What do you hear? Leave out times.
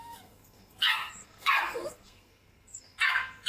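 Labrador Retriever puppies giving high-pitched yips, barks and whines in several bursts with short pauses between them.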